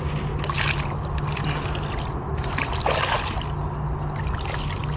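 Water splashing and sloshing in short irregular bursts as a largemouth bass is held by hand in the shallow pond water at the bank, over a steady low hum.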